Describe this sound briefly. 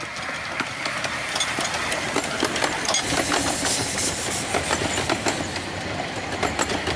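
Narrow-gauge steam train approaching and passing close by: the sound builds as it nears, with rattling and sharp clicks of the coach wheels over the rail joints as the carriages go past.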